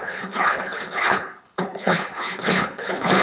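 Veritas flat-bottom spokeshave cutting a walnut practice piece: one long push stroke, a short pause, then several quicker short strokes. The blade is chattering, which he guesses is from too much blade sticking out.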